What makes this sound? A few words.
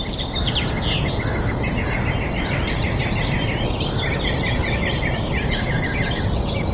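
birds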